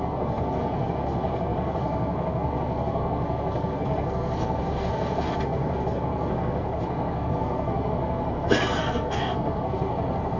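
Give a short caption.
Caterpillar C-9 ACERT diesel engine of a 2004 Neoplan AN459 articulated transit bus running steadily, heard inside the cabin from the rear seat.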